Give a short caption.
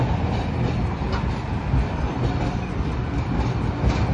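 Hiroshima Electric Railway 700-series streetcar No. 706 running away along street-track rails, a steady low rumble with a few scattered clicks.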